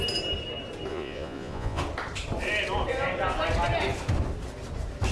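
A ring bell strikes once and rings for about a second, signalling the start of the Muay Thai round. Voices from the crowd follow, with a few sharp knocks.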